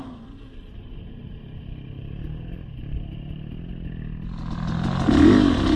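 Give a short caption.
Husqvarna TE250i's fuel-injected 250 cc two-stroke single revving up and falling back again and again as the throttle is worked while riding.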